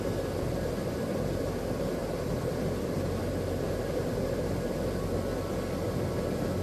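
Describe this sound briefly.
Steady rush of a rocky mountain stream, water running over stones in an even, unbroken noise.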